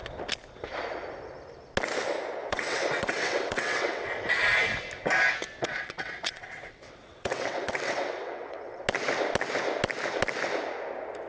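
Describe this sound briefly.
Glock 34 9mm pistol fired in quick strings of sharp shots, each with a short echo, broken by brief pauses.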